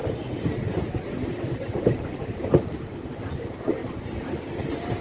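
Passenger train coach wheels running over the track, heard from the coach's open doorway: a steady rumble with irregular sharp knocks as the wheels strike rail joints.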